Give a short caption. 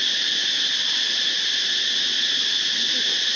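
Insect chorus, a steady high drone that never varies in loudness.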